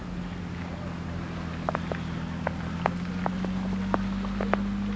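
A steady low mechanical hum that rises slightly in pitch, joined from about two seconds in by irregular sharp ticks.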